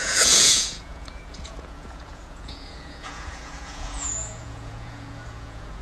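A crying woman's sharp, noisy intake of breath, lasting under a second, right at the start.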